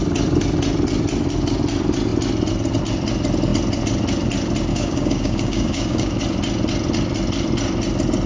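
Vintage Stihl 090G two-man chainsaw's single-cylinder two-stroke engine idling steadily, with no revving.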